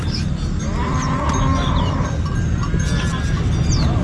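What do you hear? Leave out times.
A herd of long-horned cattle lowing.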